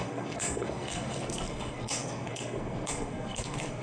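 A person chewing a mouthful of jalapeño pizza close to the microphone: sharp wet clicks and smacks at an uneven pace, a few louder than the rest.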